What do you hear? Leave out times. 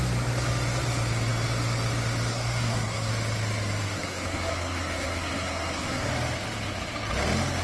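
Diesel engine of a tube-framed truck-trial buggy revving hard under load in three long bursts, each rising, holding and easing off, as the buggy climbs a steep muddy bank.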